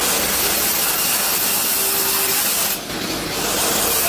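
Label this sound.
circular saw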